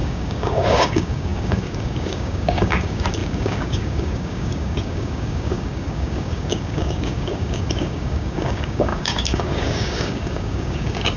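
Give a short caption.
Close-up eating sounds: chewing mouthfuls of rice, with a wooden spoon knocking and scraping against a ceramic rice bowl in scattered clusters of clicks.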